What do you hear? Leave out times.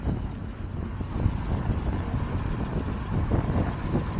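Steady low engine rumble of motor traffic, with irregular low buffeting throughout.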